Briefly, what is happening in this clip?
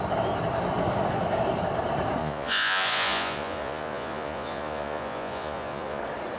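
GE ES44-series diesel-electric locomotive (GEVO-12 engine) idling while tied down, a steady hum.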